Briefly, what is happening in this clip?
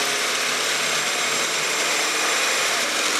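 Corded electric drill running steadily as it cuts into the steel tubing of a motorcycle frame, with a constant motor hum under the cutting noise.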